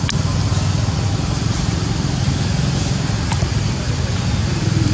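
Steady low rumble of an engine running, with one sharp click about a third of a second in and a faint tick a little past halfway.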